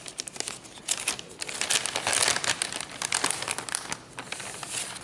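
Silver anti-static bag crinkling as it is handled and opened, a run of crackly rustles that is densest through the middle.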